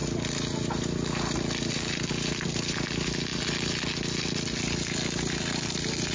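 Water from a garden hose spraying and splashing onto soil and plants: a steady rush of water with many small drop impacts. A steady low hum runs underneath.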